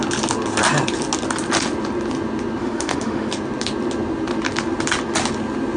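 Crunchy pretzel crackers being chewed, with irregular sharp crunches and some crinkling of the plastic snack bag.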